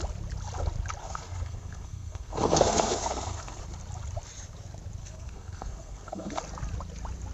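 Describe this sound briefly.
A hooked rohu thrashing at the surface close to the shore, throwing up several sudden splashes.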